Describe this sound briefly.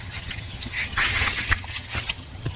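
Rustling and scraping of a person clambering on a papaya tree trunk.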